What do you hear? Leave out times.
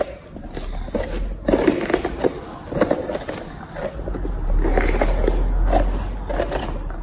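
Two golden retrievers biting and chewing raw green bell peppers: a run of irregular crisp crunches.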